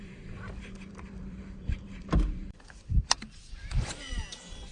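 Electric bow-mounted trolling motor humming steadily, cutting off about two and a half seconds in. Several sharp knocks follow, then a baitcasting reel's spool whirs and winds down as a cast is made.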